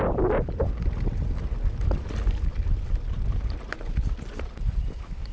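Wind buffeting the microphone with a steady low rumble while a Specialized Rockhopper Comp 29 mountain bike rolls over grassy singletrack, with scattered light clicks and rattles from the bike over bumps. A rushing hiss at the start fades out about half a second in.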